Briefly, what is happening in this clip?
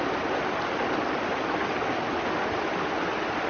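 River water rushing over rocks and boulders: a steady, even rush with no pauses.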